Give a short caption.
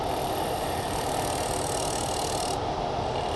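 Lathe running with a carbide turning tool cutting into a spinning cast-resin blank holding a mini golf ball, peeling off long resin shavings in a steady, continuous cutting noise. The resin is soft and turns easily.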